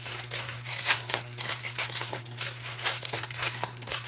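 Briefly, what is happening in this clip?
Clear plastic packaging crinkling and crackling irregularly as a bag of diamond-painting drill packets is opened and the small drill bags inside are handled.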